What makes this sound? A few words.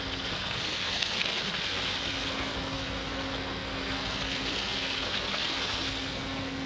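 boat engine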